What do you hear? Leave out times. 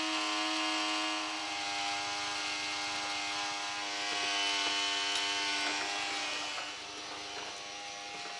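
Small battery-powered motor of a Casdon toy Dyson DC14 vacuum cleaner running its cyclone feature: a steady whine, with the small plastic pellets rattling as they whiz round inside the clear bin.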